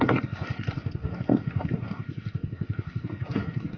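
Small boat engine idling with a steady low pulsing, about ten beats a second, with two sharp knocks near the start and about one and a half seconds in.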